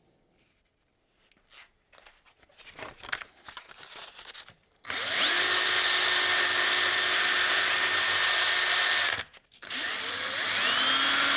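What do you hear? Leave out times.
Power drill spinning a wooden wrench handle mounted on a bolt while a sanding sponge is held against it, turning the drill into a makeshift lathe. The drill runs in two spells.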